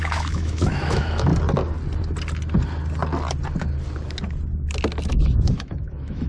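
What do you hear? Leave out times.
Water sloshing against a plastic kayak hull under a steady low rumble, with repeated knocks, clicks and rustles as a freshly landed fish and fishing gear are handled on the deck.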